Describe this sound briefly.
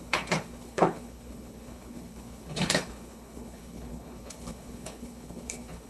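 Handling noise of pliers and copper wires being worked in a metal switch box while neutral wires are joined with a wire connector.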